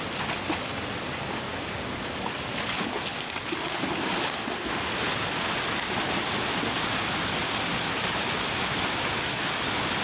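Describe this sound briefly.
Steady rush of a shallow rocky stream.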